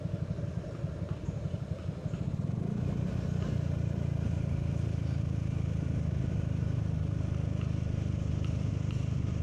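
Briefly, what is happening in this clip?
A vehicle's engine running steadily while it travels.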